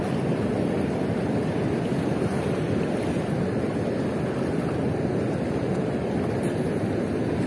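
Fast-flowing river water rushing steadily as a constant noisy wash. Near the end a brief splash as a thrown cast net lands on the water.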